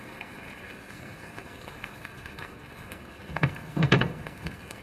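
Corn, peppers and onions sizzling in a skillet with a steady faint hiss, then a spatula stirring and scraping against the pan in a few quick strokes about three and a half seconds in.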